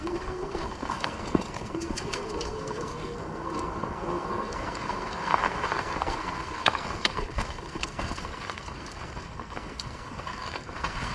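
Electric bike rolling over a rooty dirt trail. A steady rushing noise runs throughout, broken by many scattered knocks and rattles as the bike jolts over roots, with a faint whine from the rear hub motor that rises slowly in pitch a couple of seconds in.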